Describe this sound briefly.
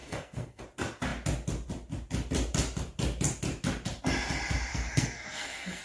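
A breath drawn in.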